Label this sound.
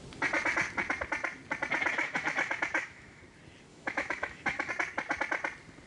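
duck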